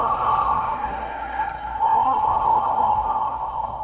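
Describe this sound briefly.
End of the video's background soundtrack.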